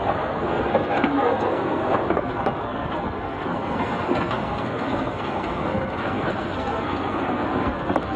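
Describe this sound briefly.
Narrow-gauge train running uphill, heard on board through an open door: the engines of its two Romanian-built Lxd2 diesel locomotives pulling, over steady wheel-and-rail noise with a few sharp clicks from the track.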